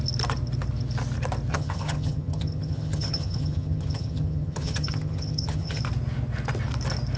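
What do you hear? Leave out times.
A kitten's claws and paws scratching and scrabbling on a woven basket as it chases its own tail: many quick, irregular rustling clicks over a steady low hum.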